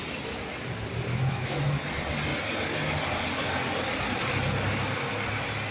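Traction elevator car travelling down the shaft to the landing, heard through the closed hall doors as a steady rumble with a low hum.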